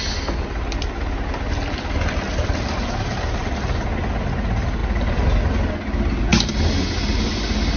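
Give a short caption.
Pneumatic piston liquid filling machine cycling as it fills bottles.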